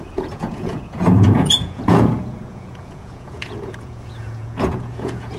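Scattered knocks and scuffs, with one loud metal clunk about two seconds in, as a pickup truck's tailgate is let down and someone climbs onto it into the bed.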